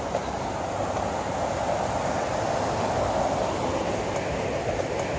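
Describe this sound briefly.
Rushing mountain stream cascading over rocks.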